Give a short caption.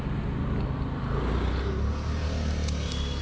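Road traffic.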